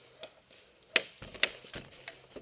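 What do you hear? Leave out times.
Airsoft electric guns firing in short bursts, each a rapid mechanical clatter of shots.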